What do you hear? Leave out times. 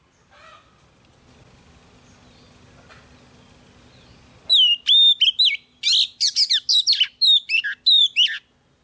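Oriental magpie-robin singing in three loud bursts with quiet gaps between. Each phrase opens with a clear whistle and runs into quick, varied high notes. The first burst is short, and the later two are longer.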